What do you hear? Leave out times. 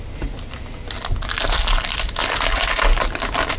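Foil wrapper of a trading-card pack crinkling and tearing as it is pulled open by hand.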